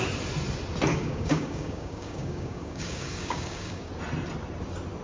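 Automatic air fryer paper liner forming machine running: a steady mechanical hum, two bursts of hiss about a second long each, and a few sharp clacks from the forming press in between.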